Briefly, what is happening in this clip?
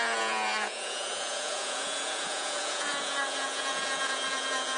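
Handheld electric die grinder with a carving bit running at speed and cutting into a wooden cup blank.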